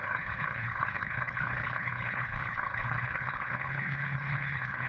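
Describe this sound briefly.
Dirt bike engine running, its low note stepping up and down with the throttle.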